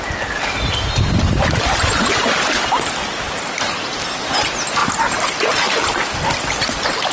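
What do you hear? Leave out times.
Poodles wading through shallow river water, their legs making irregular splashes over the steady flow of the stream.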